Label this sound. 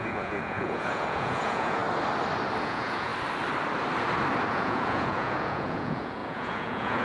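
jet airliner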